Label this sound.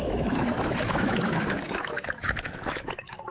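scuba bubbles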